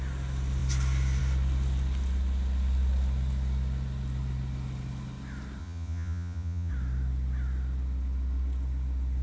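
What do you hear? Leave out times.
Volkswagen Routan minivan: a few knocks and clicks from the doors.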